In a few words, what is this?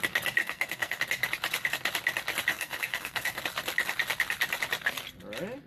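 cocktail shaker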